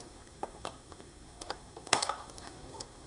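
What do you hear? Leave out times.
A metal scribe picking and scratching at the plastic wrap of an electric unicycle's lithium-ion battery pack, heard as irregular sharp clicks and short scrapes.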